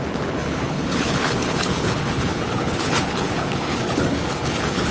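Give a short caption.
A paper bag rustling and a few small sharp ticks as powdered bat guano is scooped out by the tablespoon, over a steady rush of air from a fan.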